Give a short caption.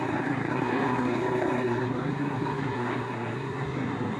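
ATV engine running under way, its pitch stepping up and down as the throttle and speed change, with a couple of easier, quieter stretches.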